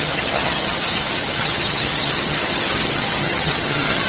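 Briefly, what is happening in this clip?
Small birds chirping in short runs of high repeated notes over a steady outdoor hiss.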